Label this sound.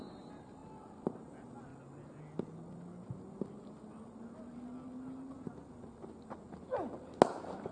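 cricket bat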